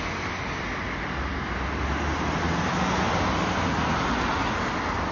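Road traffic on a busy city street: cars passing with a steady tyre-and-engine noise and a low rumble that swells about one and a half seconds in as a vehicle goes by.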